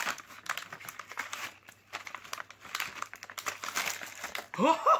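Very thin PET plastic blister pack being torn and crinkled open by hand: a dense run of crackles and rips. A voice, laughing, breaks in near the end.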